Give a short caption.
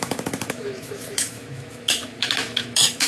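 Metal spoon scraping and clinking against a plate while mixing rice.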